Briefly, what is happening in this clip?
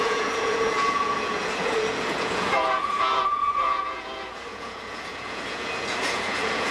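Freight train of trailer-on-flatcar cars rolling past close by on a tight curve, the wheels squealing in several shrill held tones that come and go over the clatter of wheels on the rails. The squeal is the wheel flanges grinding against the rail on the curve.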